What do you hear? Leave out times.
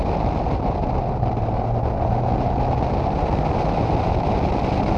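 Caterham 7's 1.6-litre Rover K-series four-cylinder engine driving hard up a hill climb course, heard from an onboard camera on the open car, its note drifting up and down under a steady loud rush of noise.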